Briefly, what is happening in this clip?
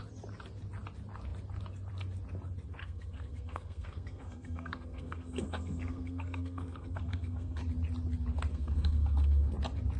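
Small dog licking and lapping whipped cream from a paper cup.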